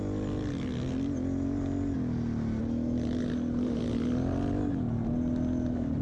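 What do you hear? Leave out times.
Kawasaki KFX 700 V-Force quad's V-twin engine, heard from the rider's seat, running under constantly changing throttle, its pitch rising and falling as it accelerates and eases off.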